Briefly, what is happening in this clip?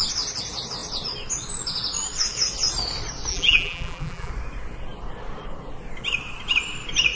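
Songbirds singing in turn, in phrases of quickly repeated high notes and trills, over a steady background hiss.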